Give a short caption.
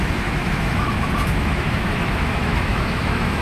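Street ambience: a steady low rumble of traffic, with a few faint, short bird calls.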